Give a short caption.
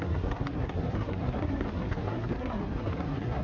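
Motorcycle engine running on the move under heavy wind noise on an action camera's microphone: a loud, steady rush.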